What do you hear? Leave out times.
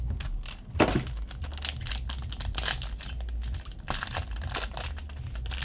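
Clear plastic wrap on a sealed trading-card box being torn off and crinkled by hand, with irregular clicks and knocks from the cardboard box and a hard plastic card holder being handled.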